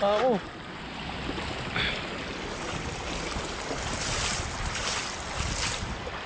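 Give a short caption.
Feet kicking and wading through a shallow, fast-flowing river, splashing and churning the water, over running water and wind buffeting the microphone.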